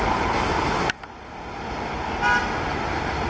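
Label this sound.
train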